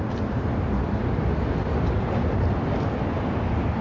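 City street traffic: cars driving past, a steady rumble of engines and tyres that swells a little about halfway through.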